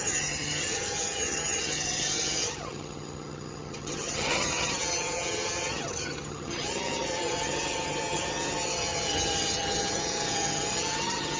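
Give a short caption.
Small handheld disc grinder grinding weld seams flush on a steel headlight bucket.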